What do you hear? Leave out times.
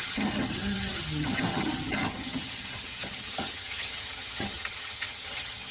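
Fried rice sizzling in a hot non-stick pan while a spatula stirs and turns it, mixing in the sauces just added, with repeated scrapes and knocks of the spatula against the pan.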